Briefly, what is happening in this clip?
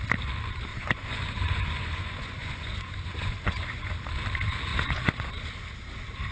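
Wind buffeting the microphone in a steady low rumble, over the rushing hiss of water and spray under a kiteboard planing across choppy water. A few sharp knocks cut through.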